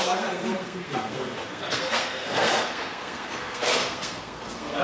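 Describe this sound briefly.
Several people talking in the open, with a few short knocks and bangs among the voices.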